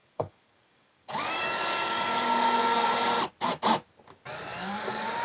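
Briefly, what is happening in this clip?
Hilti cordless drill driver running under load against the side of a plastic Packout box.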